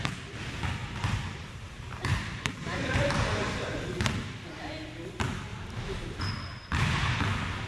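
A basketball being dribbled on a hardwood gym floor in a large gymnasium: a run of sharp, unevenly spaced bounces, with a short high squeak about six and a half seconds in.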